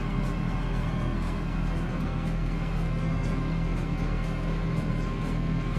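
New Holland TS tractor's diesel engine running steadily at about 1,200 rpm, heard inside the cab, with a faint quick regular ticking over it, while the Electro Shift gearbox's C4 clutch pack is calibrated.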